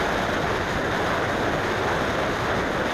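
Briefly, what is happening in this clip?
Rushing wind and airflow buffeting the microphone of a keychain camera riding on an unpowered slope-soaring glider in flight.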